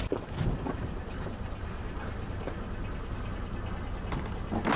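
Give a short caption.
A car creeps forward over asphalt toward a plastic toy, with a low engine hum. There are several short bursts of crunching and cracking.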